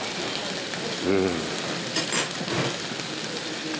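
A man's short, closed-mouth "mm" while chewing a bite of steak, about a second in, over a faint steady hiss like food sizzling in a pan. There is one small click a little after the middle.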